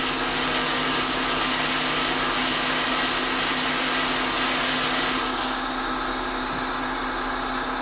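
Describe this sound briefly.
Bench grinder running while a Veritas dresser is worked across its coarse wheel to flatten a groove: a steady motor hum under a harsh grinding hiss.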